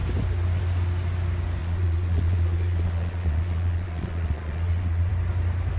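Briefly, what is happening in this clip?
Steady low drone of a ferry's engines.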